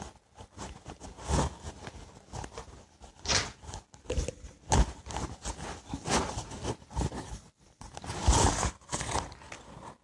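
A whiteboard being wiped clean by hand: a string of short, irregular scrubbing and rubbing strokes across the board's surface.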